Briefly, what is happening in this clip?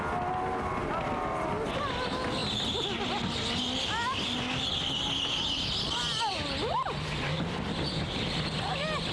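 Electric indoor go-karts racing around the track, their motor whine rising and falling as they speed up and slow down through the corners.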